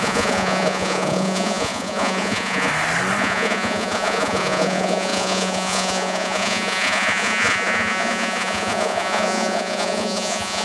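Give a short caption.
Mitsubishi Lancer Evolution rally car's engine revving hard.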